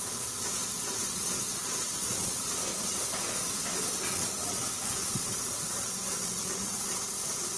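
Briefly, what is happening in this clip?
An automatic aerosol actuator and valve assembly machine running steadily. Its vibratory bowl feeders hum and rattle small plastic parts under a constant high hiss, with fast continuous clicking from the feeding and assembly mechanism.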